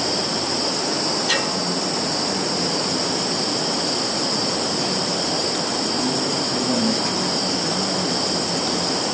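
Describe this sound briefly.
Chorus of field insects singing, a steady high-pitched trill that never breaks, with a few faint clicks.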